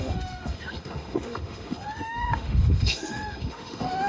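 Macaque monkeys giving a few short, high-pitched squealing calls as they crowd and scramble over food. About three seconds in there is a louder low rumble and a sharp click.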